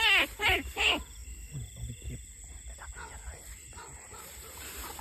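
A rat lure call blown in a quick series of squealing calls, each rising then falling in pitch, about three a second, stopping about a second in. Only faint scattered rustling follows.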